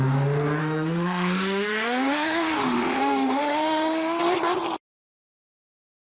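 Car engine accelerating. Its pitch climbs steadily, dips briefly, then holds high, and the sound cuts off suddenly about five seconds in.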